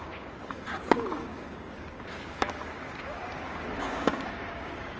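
Tennis ball struck by rackets in a clay-court baseline rally: four sharp hits, spaced about one to one and a half seconds apart, over the stadium's low background hum.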